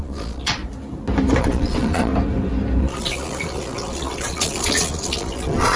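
A few sharp clicks and knocks, then a tap running into a bathroom sink from about halfway, growing louder with splashing near the end as water is used to wash the face.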